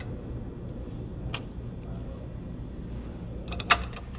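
Metal parts of an exhaust hanging bracket being handled and fitted by hand: a light click about one and a half seconds in, then a quick cluster of metal clicks and knocks near the end, over a low steady hum.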